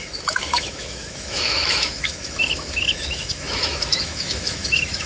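Small birds chirping now and then, with a brief whistled call about half a second in, over a steady hiss of open-air background noise.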